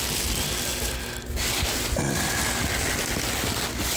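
Polystyrene packing peanuts and a plastic bag rustling and crackling as a hand rummages through them in a cardboard box, with a short lull about one and a half seconds in.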